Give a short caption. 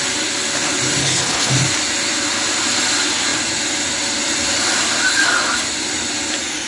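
Cordless drill boring into a concrete floor with a masonry bit, its motor speed stepping up and down under the trigger before it settles into a steady grinding run.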